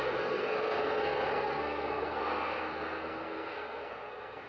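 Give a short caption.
Boeing 747-8 freighter's four GEnx turbofan engines on final approach, passing close by: a loud jet whine over a rumble.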